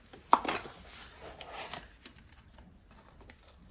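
Cardboard product box being opened by hand: a sharp snap about half a second in as the flap comes free, then cardboard scraping and rustling, followed by a few light clicks and taps.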